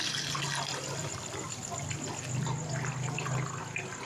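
Water trickling and dripping from a hydraulic ram pump test rig, fading away, with scattered faint drip ticks.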